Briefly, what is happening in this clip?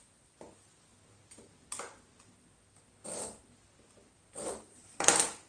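Marking knife scoring lines into a wooden workpiece against a square: a series of short, separate scrapes and light taps.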